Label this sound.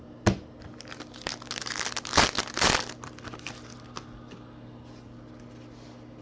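card pack wrapper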